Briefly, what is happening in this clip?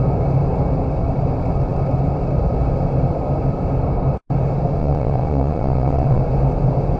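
Vertical wind tunnel running at body-flight speed: a steady rush of air with a constant low hum from the fans, heard from inside the flight chamber.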